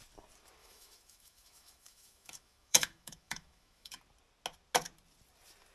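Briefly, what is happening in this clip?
Irregular clicks, clacks and rustling from hands handling tools and parts.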